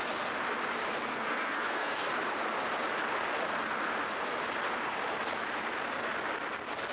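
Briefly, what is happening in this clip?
Freight train of steel tank cars rolling past close by: a steady rumble and hiss of wheels on rail, with a few sharper clacks from wheels crossing rail joints.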